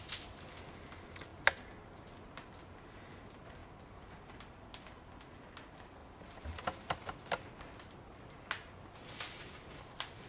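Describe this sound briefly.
Copper motor windings of an air-conditioner compressor burning after shorting out under locked rotor: irregular crackles and sharp pops from the burning winding insulation, with a few louder snaps, over a faint hiss.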